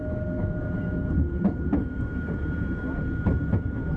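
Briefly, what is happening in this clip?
Hakone Tozan Railway Moha 1 electric railcar (cardan-drive conversion) running, heard from inside the car: a steady low rumble with irregular clicks and knocks from the wheels and track, and a thin steady high whine.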